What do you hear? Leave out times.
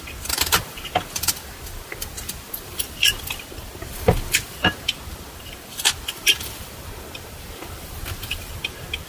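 A small detail whittling knife making short slicing cuts into butternut wood held in the hand: an irregular run of sharp little clicks and snaps as the blade parts the wood, coming in clusters with brief pauses between.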